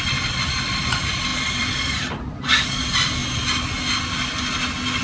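The hydraulic pump and motors of a 1/14 scale LESU Komatsu PC360 RC excavator whine steadily as the upper body swings round. The whine dips briefly just after two seconds in, then comes back pulsing about twice a second.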